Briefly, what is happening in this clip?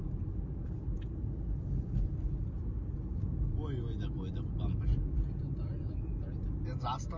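Steady low rumble of a car driving, heard from inside the cabin.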